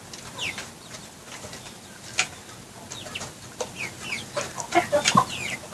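Flock of young Label Rouge chickens feeding and giving faint, short, high calls that slide downward, more of them in the last couple of seconds. A single sharp click sounds about two and a half seconds in.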